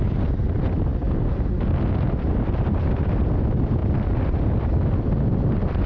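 Steady wind noise buffeting the microphone of a motorcycle moving at road speed, with the Hero Xpulse 200 4V's single-cylinder engine running underneath.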